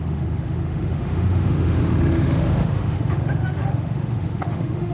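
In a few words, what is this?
vehicle engine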